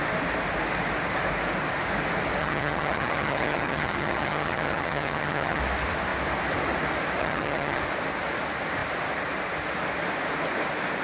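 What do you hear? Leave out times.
River water rushing steadily over a rocky ledge, a small white-water chute pouring into a pool.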